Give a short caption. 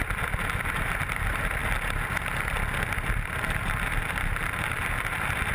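Intermediate sprint car engine running hard and steadily at racing speed, heard from the driver's helmet camera.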